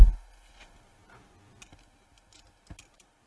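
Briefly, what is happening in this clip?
The amplifier's bare circuit board handled and set down on a hard work surface: a sharp click.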